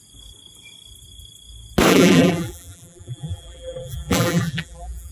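Eight-shot aerial firework going off: two sharp bangs, the first about two seconds in and the second a little over two seconds later, each dying away over about half a second.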